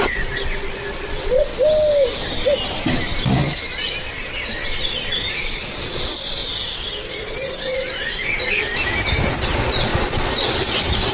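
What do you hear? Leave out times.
Dawn chorus recording: many songbirds chirping and trilling together, over a low rumble.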